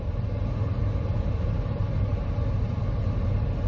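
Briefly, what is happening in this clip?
Steady low rumble inside a car's cabin as it sits idling at a red light, with traffic passing through the intersection.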